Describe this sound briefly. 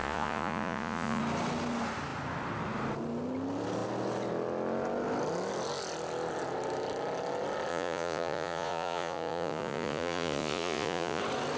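Mercedes-AMG car engines revving hard and accelerating, their pitch climbing and dropping back again and again as the cars pull through the gears.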